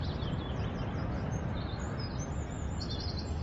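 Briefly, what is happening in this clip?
Outdoor ambience: a steady low background rumble.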